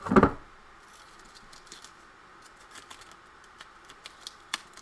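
Masking tape being pulled off the roll in two short, loud rips about half a second apart, followed by faint clicks of paper and tape being handled.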